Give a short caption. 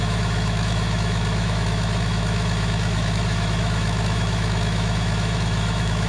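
Straight-piped, aftermarket-turbocharged diesel engine of an International Harvester 1420 combine idling steadily, heard right at its open exhaust stack, with a thin steady whine above the deep exhaust note.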